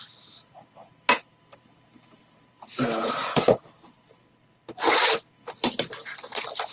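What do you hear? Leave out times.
A sealed trading-card box being opened by hand.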